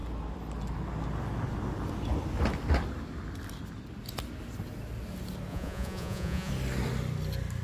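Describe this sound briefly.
Steady low rumble with scattered clicks and rustling as the phone is handled close against clothing.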